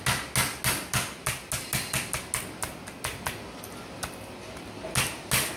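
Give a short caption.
Metal meat-tenderizer mallet pounding raw chicken breasts on a plastic cutting board.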